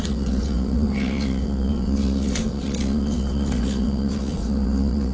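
Steady low hum with a few faint light clicks and taps.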